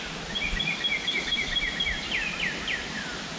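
Songbird singing: a run of clear whistled notes, each sliding downward, about three a second, with a held higher note early on, over a faint outdoor hiss.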